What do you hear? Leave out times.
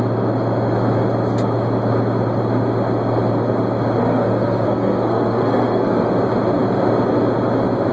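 Steady cabin noise of an airplane in flight: an even rushing drone with a constant low hum underneath.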